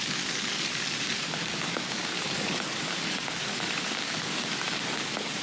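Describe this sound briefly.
Heavy rain falling on a tent: a steady hiss dotted with many sharp taps of single drops hitting.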